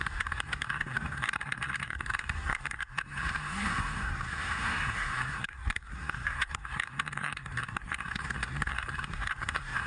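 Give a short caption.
Snowmobile engine heard on board, running under way with a constant rattle; it holds steady and eases for a while.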